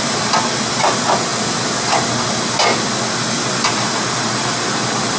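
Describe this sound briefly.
About six short knocks and clicks.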